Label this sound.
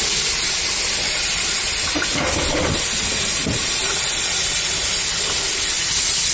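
cooking pot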